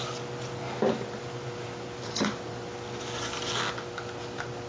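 Wooden craft stick knocking and scraping in a small plastic cup of acrylic paint: three light knocks about a second and a half apart, the middle one loudest, then a short scrape and a faint click, over a low steady hum.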